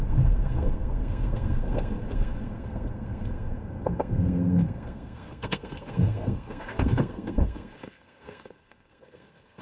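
Car rolling slowly along a dirt forest track, the low tyre and engine rumble dying away as it comes to a stop. Then two sharp clicks and a low thump of a car door being opened and shut.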